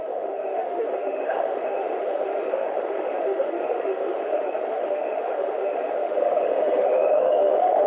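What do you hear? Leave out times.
Hotpoint WMA34 washing machine speeding up into a spin.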